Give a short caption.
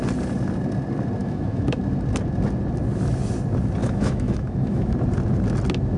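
Car driving on a snow-covered road, heard from inside the cabin.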